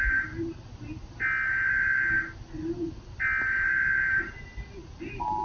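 Emergency Alert System SAME header from a television's speaker: three one-second bursts of warbling data tones about two seconds apart, then the steady two-tone attention signal begins near the end, announcing a severe thunderstorm warning.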